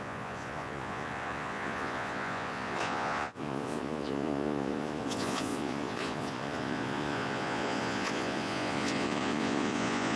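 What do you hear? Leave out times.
Softball pitches smacking into a catcher's mitt.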